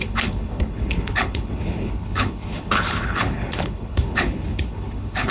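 Small plastic Lego bricks being handled and pressed together into a tabletop: a scattering of faint clicks and light taps.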